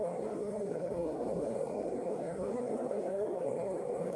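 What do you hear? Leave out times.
Propane torch burners firing a small melting furnace: a loud, steady roar.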